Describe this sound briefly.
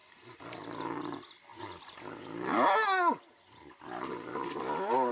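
Spotted hyenas calling while they fight: a series of harsh low calls.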